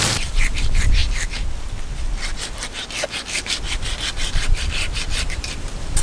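A piece of stingray skin being scraped back and forth against the rough bark of a palm trunk, in quick rasping strokes, about four or five a second.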